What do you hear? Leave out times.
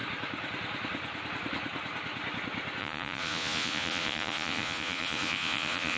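Engine-driven bench circular saw running steadily while its blade rips dense jackfruit wood into planks: the rapid putter of the engine under a higher whine from the blade biting through the timber.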